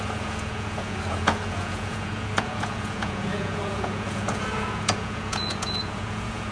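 Silicone spatula stirring caramelizing sugar in a steel frying pan, with a few sharp clicks of the spatula against the pan, over a steady low hum.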